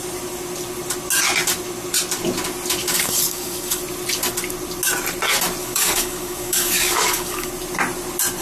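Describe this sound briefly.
Metal spatula scraping and knocking against a frying pan as chunks of beef are stirred and coated in a wet spice paste, in irregular clatters. A steady low hum runs underneath.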